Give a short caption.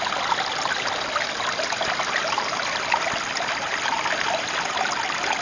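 Small mountain brook of snowmelt water running steadily over rocks, an even babbling rush with no break.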